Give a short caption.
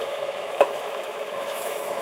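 Raw meat pieces dropped into hot oil with ginger-garlic paste in a pressure cooker, sizzling steadily as they fry.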